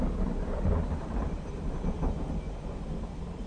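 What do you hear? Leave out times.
Thunderstorm sound: low rolling thunder over a steady hiss of rain, swelling and easing and slowly fading.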